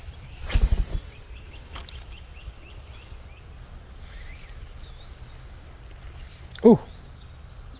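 Outdoor creek-side ambience: a steady background hiss with small birds chirping faintly and repeatedly. About half a second in, a short burst of rustling and rumble from handling or wind on the microphone is the loudest sound.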